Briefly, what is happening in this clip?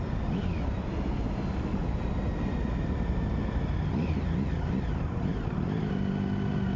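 Triumph Sprint ST1050's three-cylinder engine running at road speed, under dense wind and road noise at a helmet camera.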